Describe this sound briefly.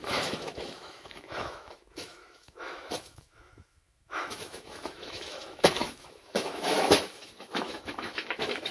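A person breathing heavily, winded from climbing over rocks, with footsteps scraping and crunching on rock and snow throughout.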